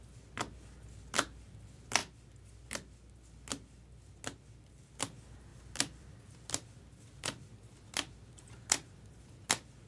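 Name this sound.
trading cards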